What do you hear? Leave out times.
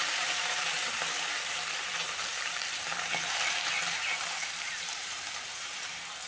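Sliced spiny gourd (kakora) hitting hot oil and cumin in an iron kadhai.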